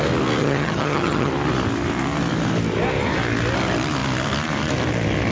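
Several motocross bikes' engines revving as riders take a jump, their pitch rising and falling in overlapping waves.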